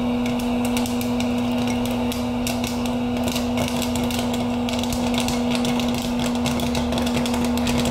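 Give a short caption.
Hot-air popcorn popper running with a steady motor hum.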